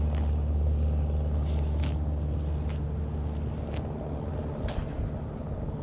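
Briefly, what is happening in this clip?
A steady low engine drone that slowly fades, with about ten sharp clicks scattered through it as a gopher tortoise bites and tears off grass.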